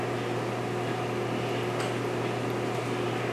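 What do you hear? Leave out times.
Slide projector running with a steady fan hum.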